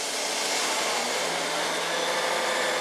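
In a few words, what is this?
diesel train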